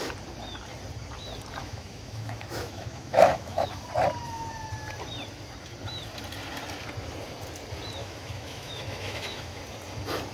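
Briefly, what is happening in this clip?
A puppy at a plastic feeding bowl on concrete.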